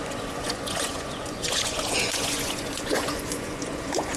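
Water sloshing at the river's edge with several short splashes and knocks as a small northern pike, snagged in the fin, is drawn in to the bank; a steady low hum runs underneath.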